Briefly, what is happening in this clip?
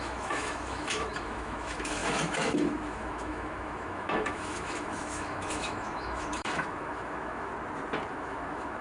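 Irregular knocks and light clinks of hands working incense paste into a hinged aluminium incense-cone mould, with about a dozen sharp taps.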